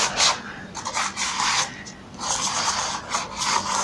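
Chalk rubbed flat across black paper, a faint scratchy rubbing in a few short strokes with brief pauses between them.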